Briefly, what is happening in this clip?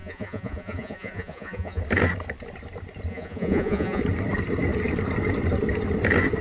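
A scuba diver breathing through a regulator, heard underwater through the camera housing: long bubbling exhalations as low rumbling stretches, short hissing inhalations between them, and scattered sharp clicks.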